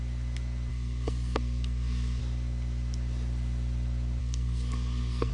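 Steady low electrical hum, with a few faint clicks of a stylus tapping a tablet screen while writing by hand.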